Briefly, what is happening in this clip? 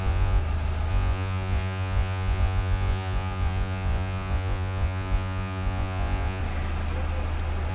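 Houseboat engine running with a steady low drone and an even hiss over it.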